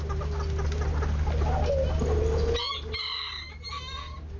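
Bantam rooster crowing about three seconds in: a short, high crow in two parts, after low clucking from the cocks in the cage. A steady low hum runs underneath.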